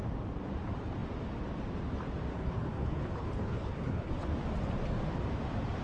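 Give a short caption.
Steady rushing noise of water and wind.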